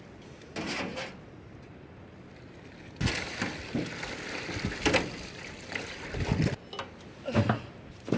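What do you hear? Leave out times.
Plastic sap buckets knocking.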